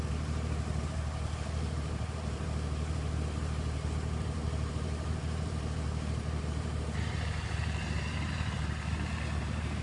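Fishing boat's diesel engine running at a steady, even drone. About halfway through, a higher hiss joins it.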